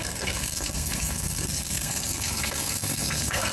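Breaded carp pieces deep-frying in hot oil, sizzling and crackling steadily, with a few louder pops about two and a half seconds in.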